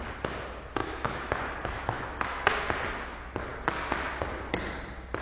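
Irish dance hard shoes striking a hard floor: a quick, uneven run of sharp taps and clicks, several a second.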